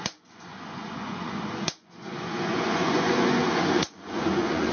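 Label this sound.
hammer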